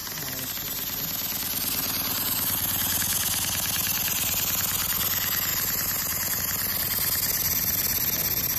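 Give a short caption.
Stuart Turner S50 model horizontal engine running fast, its exhaust a rapid even beat.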